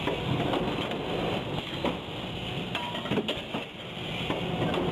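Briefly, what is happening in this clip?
Factory production-line machinery running, a loud continuous clatter with frequent irregular knocks and bangs of metal parts.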